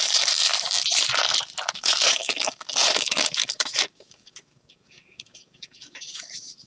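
Foil wrapper of a trading-card pack being torn open and crinkled, a crackling run of about four seconds with its loudest rips near the middle. After that come only faint ticks as the stack of cards is handled.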